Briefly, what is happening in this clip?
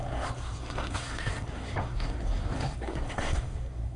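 Pages of a glossy magazine being turned and handled.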